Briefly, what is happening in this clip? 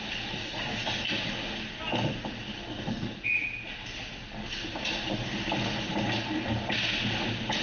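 Ice hockey play close to the goal in an echoing indoor rink: skate blades scraping and hissing on the ice, with sharp clacks of sticks and puck throughout.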